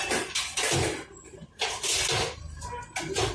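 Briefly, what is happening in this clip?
Irregular clicks and knocks, a dozen or more scattered unevenly, some drawn out into short scratchy rasps.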